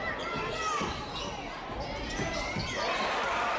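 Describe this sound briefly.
Live basketball game sound: a ball bouncing on a hardwood court, with short sneaker squeaks and players' shouts and calls.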